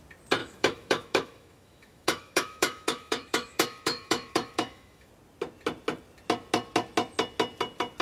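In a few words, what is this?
hand tool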